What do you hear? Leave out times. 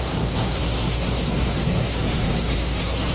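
High-pressure water jet hissing loudly and steadily from a sewer jetter's dredging nozzle, the engine-driven washer running on both engines (double mode), with a steady low hum underneath.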